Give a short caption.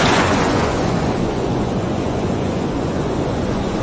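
Surf breaking on a beach.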